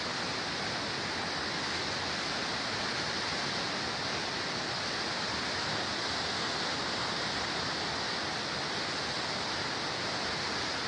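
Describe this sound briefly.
Muddy floodwater of the Sapta Koshi River rushing and churning through the Koshi Barrage: a loud, steady rushing of turbulent water.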